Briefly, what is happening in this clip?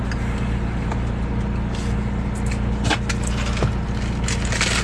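Steady low hum of a car cabin with the engine running.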